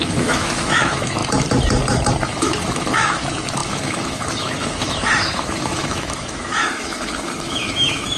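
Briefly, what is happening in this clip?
Chicken curry simmering uncovered in a metal pot, the thick gravy bubbling and popping steadily.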